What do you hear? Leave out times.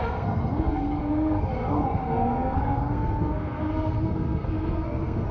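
Drift car's engine held at high revs through a drift, over the hiss of tyres spinning and sliding on the asphalt.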